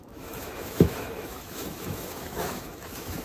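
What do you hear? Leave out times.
Black plastic bin bag rustling and crinkling as wet hay and newspaper are tipped into it from plastic trays.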